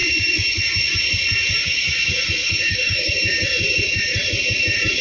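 Vehicle engine running at low, steady revs, a rapid even pulse, with a steady high-pitched whine above it.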